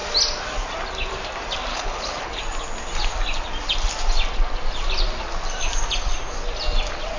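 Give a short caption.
Outdoor ambience with birds chirping.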